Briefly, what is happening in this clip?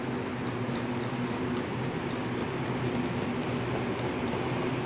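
Taiwan Railways EMU800-series electric multiple unit standing at the platform, its air-conditioning and auxiliary equipment giving a steady hum with several low tones.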